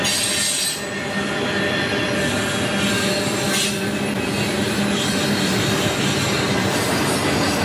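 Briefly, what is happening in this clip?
Double-stack intermodal container cars rolling past close by: a loud, steady noise of steel wheels on rail, with a few brief high-pitched wheel squeals.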